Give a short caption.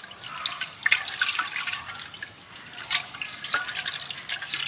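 Water splashed by hand from a clay pot onto a large banana leaf, splashing and dripping on the leaf in many irregular small splashes.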